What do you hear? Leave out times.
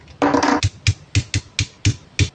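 Plastic model-kit parts being clipped off the runner and trimmed with Bandai Spirits side-cutting nippers: a rapid run of sharp clicks and snips.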